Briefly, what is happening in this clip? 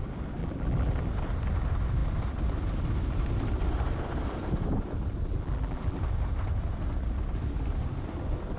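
Wind rushing over the microphone of a skier's point-of-view camera during a fast run down a groomed slope, with the skis scraping over the packed snow.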